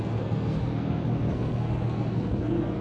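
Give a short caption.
A car engine running steadily, a low even hum.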